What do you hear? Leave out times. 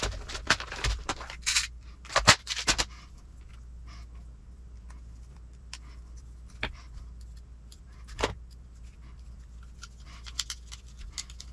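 Small clicks and scratches of hardware being handled.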